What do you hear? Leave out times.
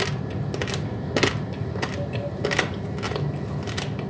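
Uncooked basmati rice grains being crunched between the teeth.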